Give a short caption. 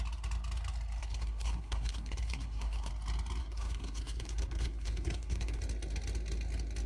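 Cammed 2010 Camaro SS 6.2-litre V8 with long-tube headers, no catalytic converters and a Corsa Xtreme cat-back exhaust, idling with a loud, choppy exhaust note.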